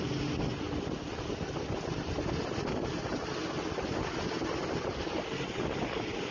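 Wind buffeting the microphone of a moving vehicle on the road, over rumbling engine and tyre noise from the vehicle and passing traffic.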